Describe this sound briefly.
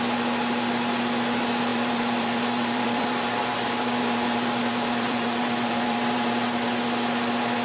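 Power sander running steadily on oak, a constant motor hum under the hiss of sandpaper on wood: sanding in preparation for the finish.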